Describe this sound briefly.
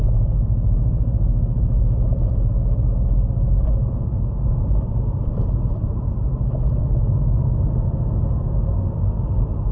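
Steady low road and engine rumble heard from inside a moving car.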